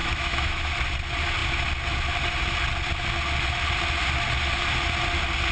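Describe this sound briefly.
Porsche 944 Turbo driving on a race track at a steady pace, heard from a camera mounted low on the outside of the car by the front wheel: a loud, even rush of wind and road noise over the running engine, with no clear revving.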